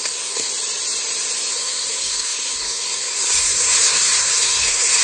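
Beef short ribs searing in hot oil in a pressure-cooker pot, a steady sizzle that gets louder about three and a half seconds in as another rib goes into the pan.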